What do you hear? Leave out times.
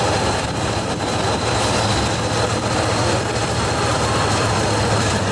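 Six-wheel-drive trial truck's diesel engine running at low, steady revs as the truck crawls over a steep dirt crest, a loud deep drone with little change in pitch.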